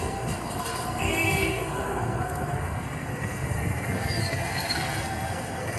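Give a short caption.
Vehicle horns honking in street traffic.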